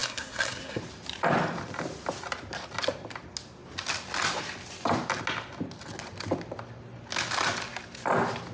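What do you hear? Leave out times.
Tarot cards being handled on a table: papery rustling and scraping.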